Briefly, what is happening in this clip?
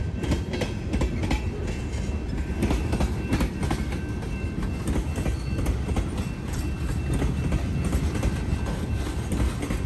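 Freight train of tank cars rolling past close by: a steady low rumble with a continuous clatter of steel wheels over the rail joints.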